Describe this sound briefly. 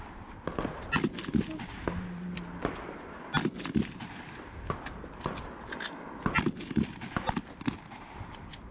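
Rifle and pistol shots from several shooters on a firing line.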